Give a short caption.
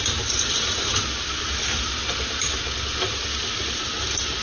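Motorized K'NEX roller coaster models running: a steady clattering hiss of plastic chain lifts and small motors, with scattered clicks from the cars and track.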